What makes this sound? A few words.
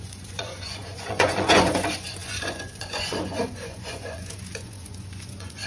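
dosa pan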